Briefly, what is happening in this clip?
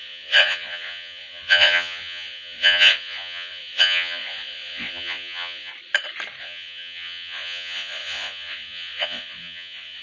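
Spoon clinking against a bowl as chickpea chaat with chopped vegetables is stirred.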